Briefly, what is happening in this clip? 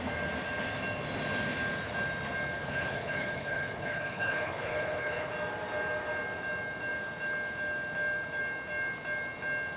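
Virginia Railway Express commuter train passing close by.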